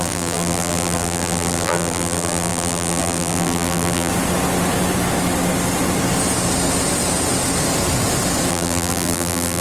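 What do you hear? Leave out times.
Royal Master centerless guidewire grinder running: steady machine whir and hum with coolant spray noise.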